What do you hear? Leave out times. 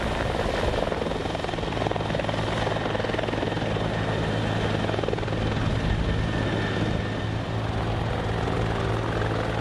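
Bell 212 and Bell 412 twin-turbine helicopters running close by, hovering and flying: a steady, loud rotor beat with heavy rotor wash.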